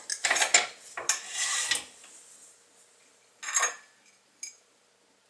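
Metal handling sounds: short clinks and scrapes as lathe parts are worked by hand and a copper pipe is slid off the lathe's headstock spindle, a cluster in the first two seconds, then a few single clicks near the end.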